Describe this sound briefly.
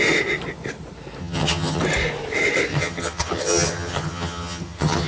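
Muffled heavy breathing and gasping from someone sitting in an ice bath, heard through a closed door, with a few faint clicks. The gasping is the body's response to the cold water.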